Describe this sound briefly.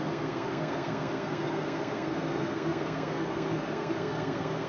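Steady loud roar of a large commercial ring gas burner at full flame under a pan of boiling water.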